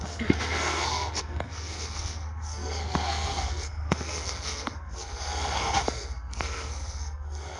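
Close, heavy breathing of a person on foot, one noisy breath about every second. A few sharp cracks come between the breaths, over a steady low hum.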